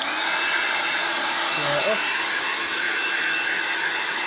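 Black+Decker electric heat gun switched on, its fan motor spinning up with a brief rising whine and then blowing steadily.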